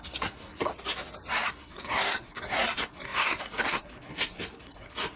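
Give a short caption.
A quick series of about a dozen short, rough scraping and rubbing strokes as leather pieces and small tools are handled on a wooden workbench.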